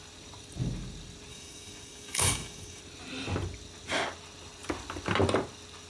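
Tools and a circuit board being handled on a wooden workbench: one sharp click about two and a half seconds in, with several softer knocks and rustles around it.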